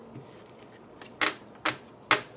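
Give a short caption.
Paper and cardboard being handled: a stiff printed sheet rustling faintly.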